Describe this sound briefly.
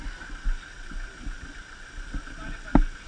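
Outdoor ambience around a group of people: scattered voices at a distance, a steady high-pitched drone, and low rumble of wind on the camera microphone.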